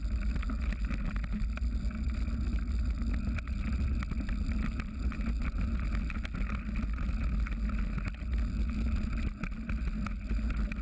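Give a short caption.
Wind buffeting a GoPro action camera's microphone on a mountain bike ridden fast down a dirt singletrack: a loud, steady low rumble, with the rattle and clatter of the bike over the rough trail throughout.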